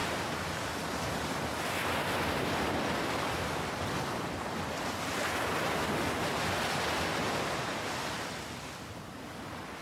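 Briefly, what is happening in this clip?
Sea surf breaking on a beach.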